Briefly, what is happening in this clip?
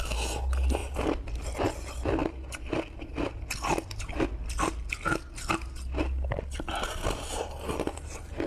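Close-up crunching of a chunk of frozen slush ice being bitten and chewed, a dense run of crisp crunches.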